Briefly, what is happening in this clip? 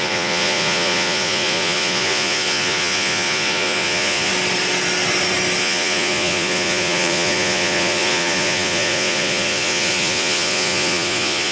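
Small floating fish feed extruder running steadily under its electric motor, a constant hum over an even rushing, grinding noise as it turns out pellets.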